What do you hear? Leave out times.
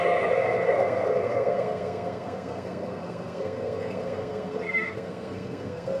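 Cat-like yowling.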